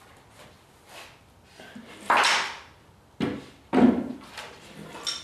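Handling noise from a roll of aluminium foil tape: a few short rustles and knocks. The loudest is a half-second tearing rasp about two seconds in, as a length of tape is pulled off the roll.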